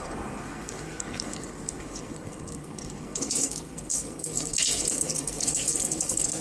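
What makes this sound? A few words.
sink water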